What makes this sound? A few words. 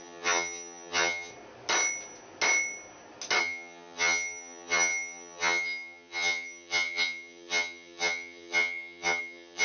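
hammer on anvil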